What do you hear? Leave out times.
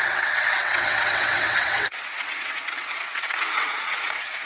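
Steady rain pattering on leaves and ground, with scattered sharp drips.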